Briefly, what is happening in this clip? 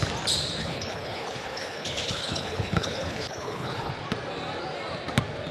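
Basketballs bouncing on a hardwood gym floor during warm-ups, irregular thuds scattered throughout, over a steady murmur of voices in a large gym.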